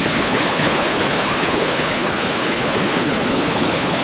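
Steady rushing noise of surf washing onto a sandy beach, mixed with wind.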